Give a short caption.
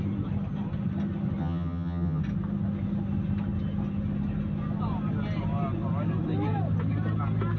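Steady low engine and road drone inside a moving vehicle's cabin.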